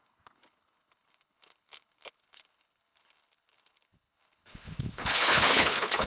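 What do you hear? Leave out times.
Dry, stony garden soil being dug through and tossed about.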